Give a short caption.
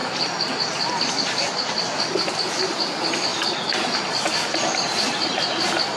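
An insect trilling steadily with a high, rapidly pulsing tone over forest ambience, with a few faint clicks.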